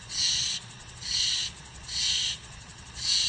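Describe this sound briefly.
Summer countryside ambience: a steady, very high insect drone, with a bird giving short repeated calls in groups of two to seven.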